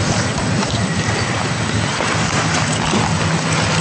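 A horse's hooves clip-clopping faintly as a stallion is led at a walk, a few sparse hoof strikes.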